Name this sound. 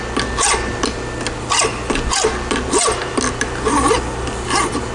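hand file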